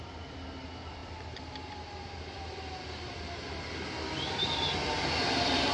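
A Class 66 diesel-electric locomotive approaches and passes close by. Its two-stroke V12 diesel engine runs steadily and grows louder as it nears, joined by wheel and rail noise.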